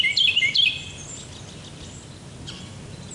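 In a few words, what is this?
bird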